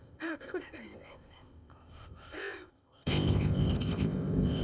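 A kitten gives several short, high mews that rise and fall in pitch. About three seconds in, a loud, steady outdoor rushing noise takes over abruptly.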